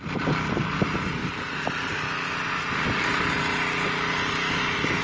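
Small petrol walk-behind tiller running steadily while it churns garden soil, with a few sharp knocks mixed into the engine sound.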